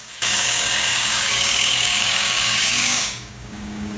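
Cordless drill driving a screw through a 2x4 frame into a 4x4 leg. Its motor runs steadily for about three seconds, starting about half a second in, then stops.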